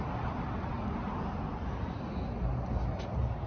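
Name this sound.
vehicle engine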